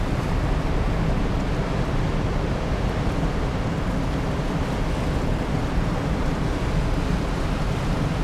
east pier ... outgoing tide ... lavalier mics clipped to T bar on fishing landing net pole ...